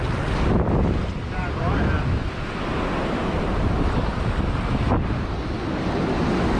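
Ocean surf washing in and breaking in the shallows, with wind buffeting the microphone.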